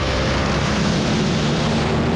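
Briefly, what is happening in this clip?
2010 Yamaha YZF-R1's crossplane-crank inline-four, breathing through a Yoshimura slip-on muffler, heard from the rider's seat under heavy wind noise on the microphone. The engine note rises and falls several times as the throttle is opened and closed through the bends.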